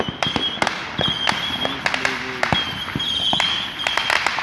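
Fireworks going off all around: a rapid, irregular run of sharp pops and bangs, some close and some distant.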